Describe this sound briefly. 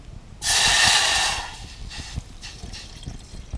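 Water poured from a stainless steel bottle into a metal cooking pot on a twig stove.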